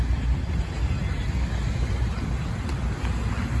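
Steady low rumble of road traffic passing on a multi-lane street.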